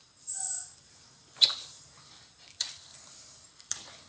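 A Pomeranian gives one brief, high whine about half a second in, followed by a few sharp wet smacking clicks as it licks and kisses a face.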